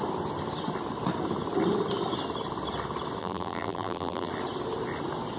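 Steady open-air background noise with faint short chirps, and a single sharp knock about a second in.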